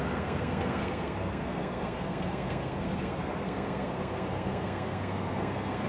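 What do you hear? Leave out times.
Scania OmniDekka double-decker bus under way, heard from the upper deck: its diesel engine drones steadily under load over road noise, with occasional rattles of the bodywork and fittings.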